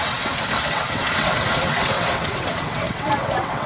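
Injera batter sizzling as it is poured onto a hot griddle over a fire, a steady hiss, with faint voices in the background.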